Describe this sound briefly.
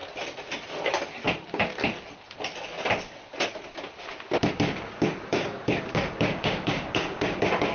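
Hammer driving nails by hand through 3/8-inch high rib metal lath into wood framing.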